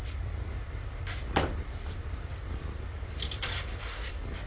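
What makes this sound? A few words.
cat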